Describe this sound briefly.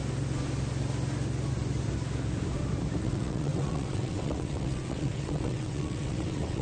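Jet boat under way, its engine running with a steady, unbroken drone over the rush of the boat's motion, with some wind on the microphone.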